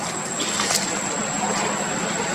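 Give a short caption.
Steady outdoor background hiss with a thin, constant high whine and a few faint clicks; no clear animal calls stand out.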